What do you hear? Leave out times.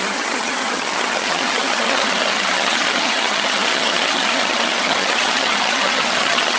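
Big Spring's spring-fed outflow rushing and splashing over rocks into the river, a steady rush of water.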